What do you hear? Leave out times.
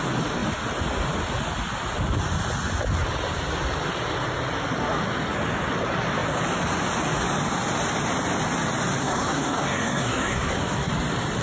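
A steady rushing outdoor noise that holds at an even level throughout.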